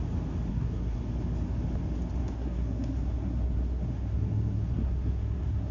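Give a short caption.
Vehicle driving on a snow-covered road, heard from inside the cabin: a steady rumble of engine and tyres.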